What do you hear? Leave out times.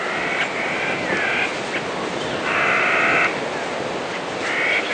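Frog croaking.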